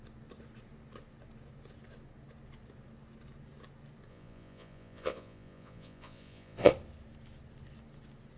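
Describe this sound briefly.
Gloved hands working open trading-card boxes and handling a stack of cards: a few scattered taps and knocks of cardboard against the table.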